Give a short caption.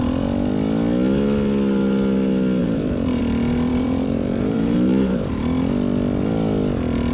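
2021 Husqvarna TX300i fuel-injected two-stroke engine being ridden, its pitch rising and falling again and again as the throttle is opened and closed.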